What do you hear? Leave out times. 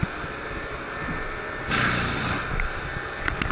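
Knocks, clicks and scrapes of hands and gear being handled around a Formula One car's cockpit, close to the onboard camera, with the engine switched off.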